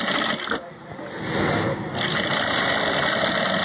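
Electric single-needle lockstitch sewing machine running a seam through folded cotton fabric. There is a short click near the start, then the machine picks up speed about a second in and stitches steadily and fast.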